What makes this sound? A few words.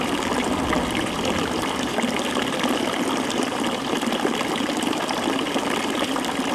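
water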